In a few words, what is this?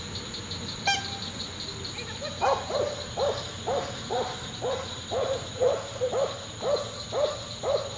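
dog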